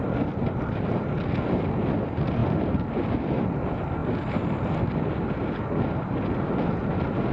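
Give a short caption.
Wind rushing over the camera microphone of a road bike ridden at speed.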